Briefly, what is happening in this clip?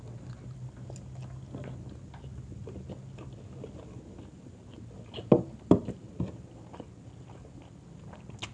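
Close-mic eating sounds of grilled chicken eaten by hand: chewing, biting and lip smacks.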